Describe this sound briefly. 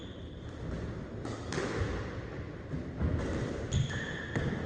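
Squash rally.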